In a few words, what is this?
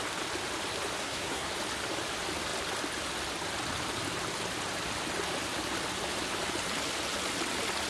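stream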